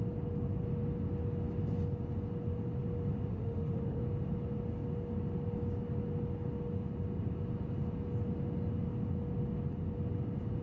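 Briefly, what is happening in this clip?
Airliner cabin noise on final approach and landing.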